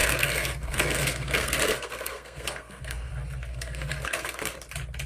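Crinkling of a Doritos chip bag being handled as a hand digs into it, loudest in the first two seconds and thinning after, with crunching of chips being chewed.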